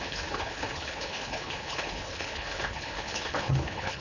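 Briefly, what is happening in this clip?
Pork ribs deep-frying in a small stainless-steel saucepan of oil, a steady sizzle, with a few short sharp knocks scattered through it.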